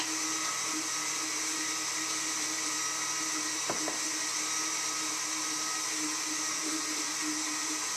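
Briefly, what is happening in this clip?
Countertop blender motor running steadily with a constant hum as it blends homemade mayonnaise of oil and egg.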